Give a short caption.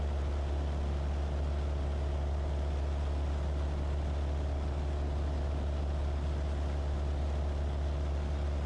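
Single-engine light airplane's piston engine and propeller running at a steady cruise setting, heard from on board as a loud, even, low drone with no change in pitch.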